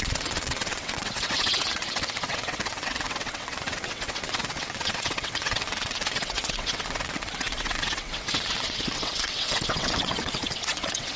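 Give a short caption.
Stiff push broom scrubbing snow back and forth across a rug laid on snow: a continuous scratchy brushing with many small scrapes and crunches, cleaning the rug with snow.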